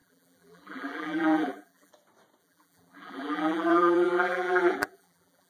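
A cow mooing twice: a short moo about a second in, then a longer one of about two seconds, each rising in pitch as it starts.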